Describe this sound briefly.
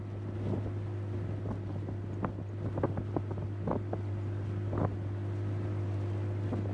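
Small boat's outboard motor running steadily underway, with water splashing against the hull now and then and wind on the microphone.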